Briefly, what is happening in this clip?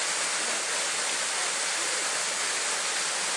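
Steady rushing of a small waterfall.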